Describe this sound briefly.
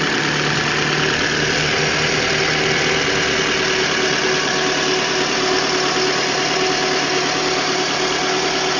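Toyota Estima's engine idling steadily, heard close up in the open engine bay.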